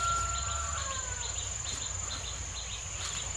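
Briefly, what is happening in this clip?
Insects buzzing steadily on one high note.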